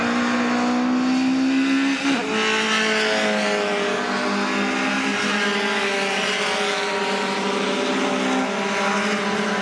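Racing pickup trucks' engines at full throttle, several at once, passing close by. Their pitch rises, drops suddenly with a brief dip about two and a half seconds in, then holds steady.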